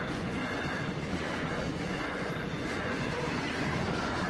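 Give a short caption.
Grain hopper wagons of a freight train rolling past at speed, a steady loud noise of steel wheels running on the rails.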